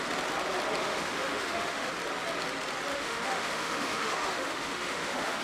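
H0-scale model freight train of flat wagons rolling past, its wheels rattling and clicking on the track, over the steady hubbub of a crowded exhibition hall.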